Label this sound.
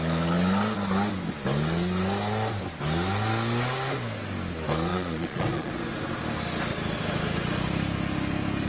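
4x4 engine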